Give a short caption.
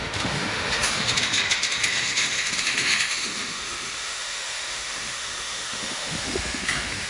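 Wet concrete sliding down a ready-mix truck's steel chute into the form, a gravelly rush with scattered clicks of stone, over the steady hum of the truck's engine.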